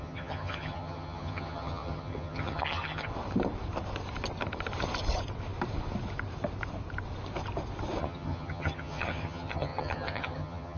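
A hooked fish splashing and slapping at the surface of a lake as it is played in toward a landing net: irregular small splashes, with a few sharper slaps, over a low wind rumble on the microphone.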